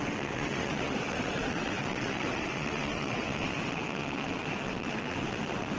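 Small waterfall pouring over a rocky wall into a shallow, stony stream, a steady rush of falling and running water.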